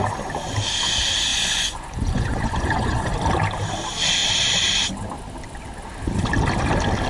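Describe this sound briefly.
Scuba diver breathing through a regulator underwater.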